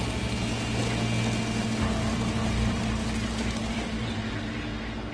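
Steady low drone of a fishing trawler's machinery, with a broad hissing noise over it.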